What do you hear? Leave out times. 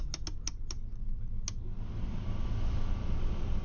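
Low steady rumble inside a Ford Expedition stretch limousine's cabin, with scattered clicks and creaks.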